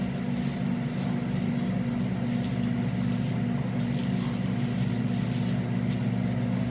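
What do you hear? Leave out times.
Steady low hum of several fixed low tones, unchanging throughout, with faint brief rustles over it.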